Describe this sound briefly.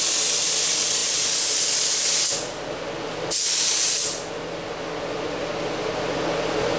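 Gravity-feed paint spray gun spraying base coat onto a car's hood.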